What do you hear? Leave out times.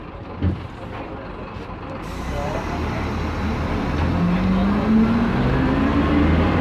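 City bus engine and drivetrain heard from inside the passenger cabin as the bus pulls away.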